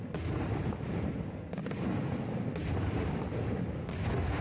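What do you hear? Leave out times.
Aerial fireworks shells launching and bursting overhead in quick succession.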